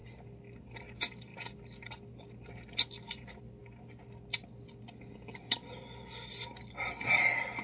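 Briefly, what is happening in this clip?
Close-up eating of cup ramen noodles with chopsticks: chewing with many small clicks and smacks, broken by a handful of short, loud slurps. A steady low hum runs underneath.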